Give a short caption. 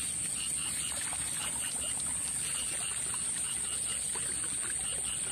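Wetland chorus.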